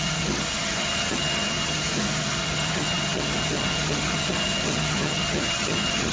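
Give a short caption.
FDM 3D printer printing a plastic gear.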